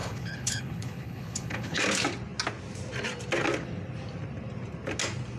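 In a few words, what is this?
computer mouse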